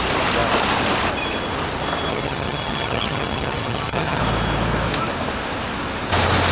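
Steady outdoor hiss of water and open air beside a fish pond, with a rain-like texture, whose tone changes abruptly two or three times where the shots are edited together.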